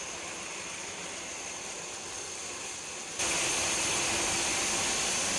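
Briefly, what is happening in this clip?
Steady mechanical noise of saree-weaving machinery running: thread winding machines and a power loom.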